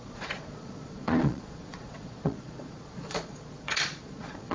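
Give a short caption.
AP Bobinquick-135 bulk film loader's winding knob being turned.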